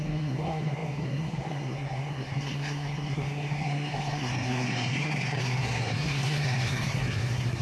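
A motor vehicle engine running, with a steady low hum that grows louder to about five and a half seconds in and then eases off.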